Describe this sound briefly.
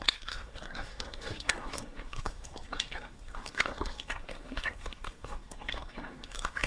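Eating sauce-braised snails: steady chewing, biting and crunching, with many sharp clicks and crackles as the meat is pulled from the shells by hand.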